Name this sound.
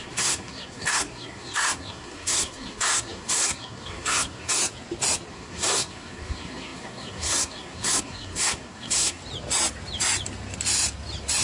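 rasping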